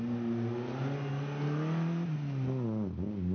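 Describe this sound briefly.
Suzuki Swift GTi MK1's 1.3-litre twin-cam four-cylinder engine driven hard at racing revs, its pitch climbing and falling over and over as the throttle is opened and closed, with several sharp drops in between.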